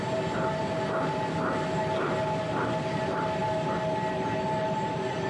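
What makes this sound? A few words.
steam locomotive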